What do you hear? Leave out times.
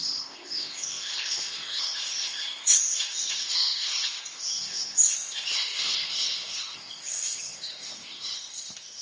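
Many captive finches chirping and twittering together in a dense, busy chatter of high calls.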